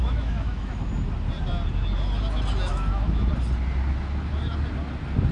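A heavy truck's engine running with a steady low rumble that eases off near the end, with people talking over it.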